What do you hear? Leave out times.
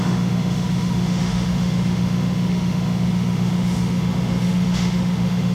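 Electric potter's wheel motor humming steadily while a tall clay jar is thrown, with a few faint soft brushes of wet hands on the clay now and then.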